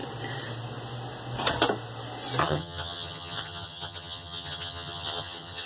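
Crinkling and scraping of a crumpled plastic work sheet as a metal ruler is slid under a polymer clay piece to lift it: a few clicks about one and a half seconds in, then dense, fast crackling from about halfway through, over a faint low hum.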